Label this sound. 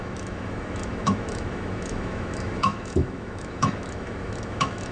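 ratchet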